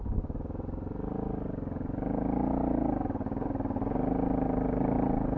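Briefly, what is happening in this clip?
Adventure motorcycle engine idling.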